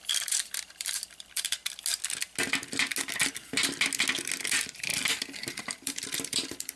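Irregular small clicks, snaps and taps of a G1 Optimus Prime transforming toy's parts being swung and locked into place by hand as it is converted from truck to robot.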